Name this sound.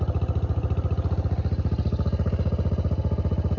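dirt bike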